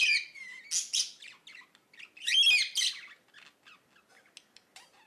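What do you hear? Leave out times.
Caged budgerigars chattering in rapid short chirps, broken by four louder calls.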